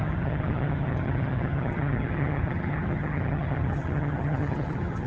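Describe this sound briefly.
Steady low rumble of road traffic on an elevated highway deck overhead.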